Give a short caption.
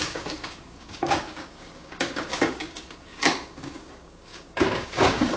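Cardboard box and paper packaging being handled: irregular taps, scrapes and rustles.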